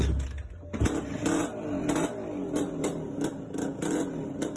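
Motorcycle kick-started cold without the choke: a low thump, then the engine catches about half a second in and keeps running unevenly, with sharp pops a few times a second.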